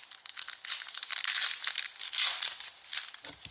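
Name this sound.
foil wrapper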